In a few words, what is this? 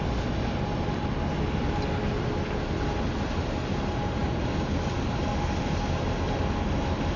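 ship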